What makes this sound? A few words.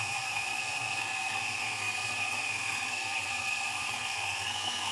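chainsaw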